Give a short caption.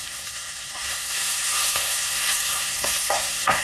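Onion, tomato and spice masala sizzling in a non-stick frying pan as the lid comes off.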